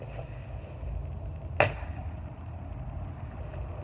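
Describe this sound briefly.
A few scattered sharp chops as the blade of a Gerber Gator kukri machete strikes shrub branches.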